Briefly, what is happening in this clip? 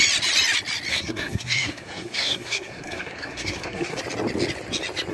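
A flock of gulls calling.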